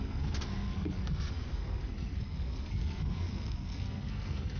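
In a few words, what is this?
car wind noise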